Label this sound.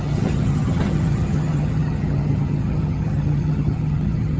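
train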